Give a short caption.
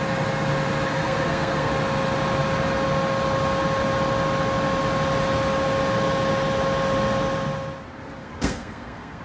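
Steady airport apron noise from parked jets and ground equipment: a broad hum with a constant mid-pitched whine.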